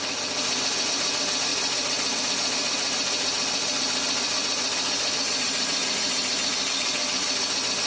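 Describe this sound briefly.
Bandsaw running steadily while wood segments are cut on a mitre sled.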